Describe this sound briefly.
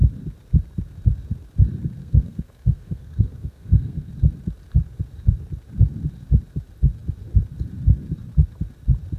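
Recorded heartbeat with a strong pulse: a steady, regular run of low thumps.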